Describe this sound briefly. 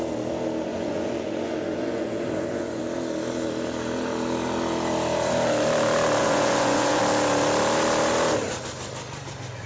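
Pro Street diesel pickup making a pass with the sled.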